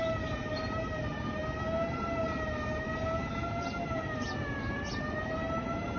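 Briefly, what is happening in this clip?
Quadcopter drone's motors and propellers whining.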